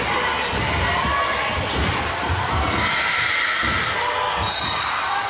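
Basketball dribbled on a hardwood gym floor, a run of bounces echoing in the hall over crowd voices, followed a little over four seconds in by a short blast of a referee's whistle calling a foul.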